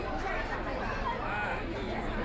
the People's Park, Shanghai - Blind message
in the Square of the Park gathered a lot of people, Blind message Share, Binaural recording, Zoom H6+ Soundman OKM II